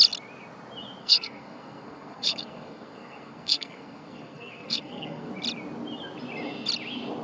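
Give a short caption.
Tree swallows calling.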